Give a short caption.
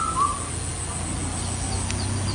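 A bird calling over and over.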